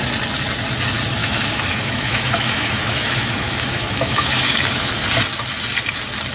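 Ribeye steak and melted butter sizzling steadily in a cast-iron skillet as the butter is spooned over the steak, with a couple of light clicks.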